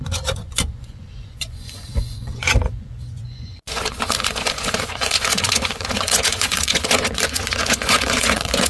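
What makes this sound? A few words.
frying food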